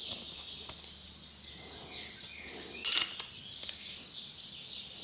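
Small metal parts handled by hand, with light ticks and one sharp metallic clink a little over two and a half seconds in, as an oil-burner nozzle with a sealing washer is fitted into its steel holder.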